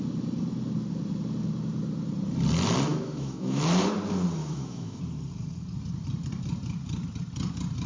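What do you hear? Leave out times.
Car on the move: a steady engine and road drone.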